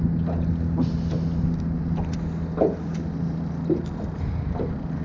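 A steady low motor hum, with scattered faint clicks.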